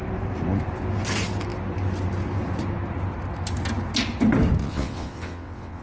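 A few knocks against the bodywork of an old school bus, the loudest a thump with a short scrape about four seconds in, over a steady low hum.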